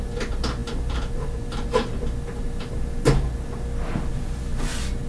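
Hands handling a desktop PC tower and its cables: a string of light clicks and knocks, the sharpest about two and a half seconds in, and a brief rustle near the end, over a steady low hum.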